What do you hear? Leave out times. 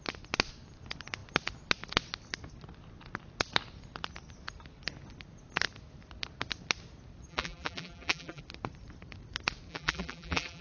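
Wood campfire crackling with frequent, irregular sharp pops.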